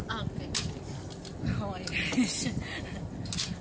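Short snatches of a person's voice over a steady low rumble, with two sharp clicks, one near the start and one near the end.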